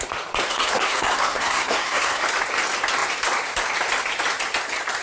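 Audience applauding at the close of a talk: a few scattered claps that build into steady applause about half a second in, then cut off suddenly near the end.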